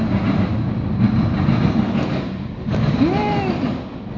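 Freight cars of a CSX mixed freight train rolling past at steady speed: a continuous low rumble and wheel-on-rail noise. About three seconds in there is a short click, then a brief pitched tone that rises and falls.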